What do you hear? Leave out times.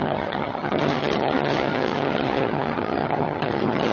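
Aerial firework shells bursting in quick succession.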